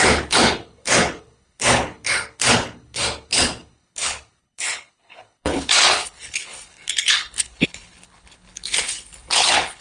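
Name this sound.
hammer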